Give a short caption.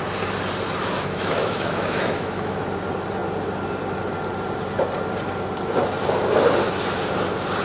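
Steady rushing hiss of a fire hose spraying water onto a burning car, over a low steady engine hum. A few short knocks cut through.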